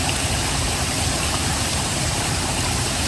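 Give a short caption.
Wailuku River flowing over rocks in shallow riffles: a steady rushing of water with a low rumble underneath.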